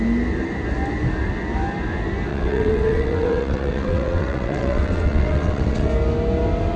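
Copenhagen Metro AnsaldoBreda driverless train heard from inside the car: the electric traction motors whine, rising steadily in pitch as the train accelerates, over a low rumble of the wheels on the rails.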